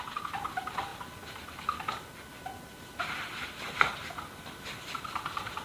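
Whiteboard eraser rubbing across a whiteboard in short, squeaky strokes, with a few sharper swipes about one and a half, two and a half and three and a half seconds in.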